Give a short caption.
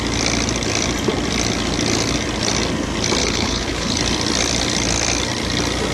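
Belarus 825 tractor's diesel engine running steadily under load as it pulls a disc plough through ploughed soil.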